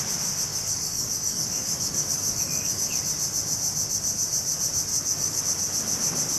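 Steady high-pitched shrilling of insects, pulsing evenly several times a second.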